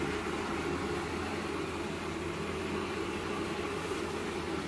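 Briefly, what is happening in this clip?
Small electric rice milling machine running steadily while milling paddy, separating husk from rice: an even, dense mechanical hum.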